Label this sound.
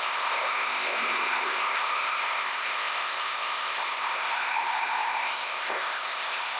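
power tools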